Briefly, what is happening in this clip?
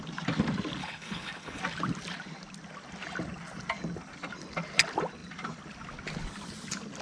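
River current rushing over a shallow riffle around a drifting raft, a steady watery rush.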